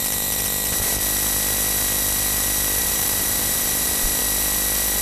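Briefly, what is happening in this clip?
Steady electrical hum and buzz with a faint high-pitched whine, signal-line noise with no program sound or voice on top.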